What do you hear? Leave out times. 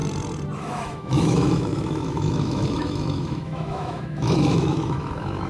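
Tiger roaring.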